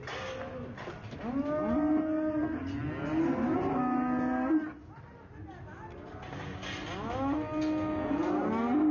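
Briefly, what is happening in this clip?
Many young cattle mooing and bellowing over one another, their calls overlapping almost without a break.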